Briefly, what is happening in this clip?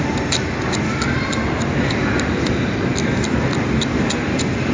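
Steady background hum.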